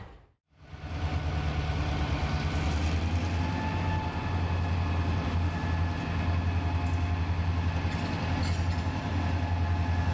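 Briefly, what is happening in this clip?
Diesel locomotives of a pair of GP38-2 switchers rumbling steadily as they roll slowly in, with a faint steady whine above the engine sound.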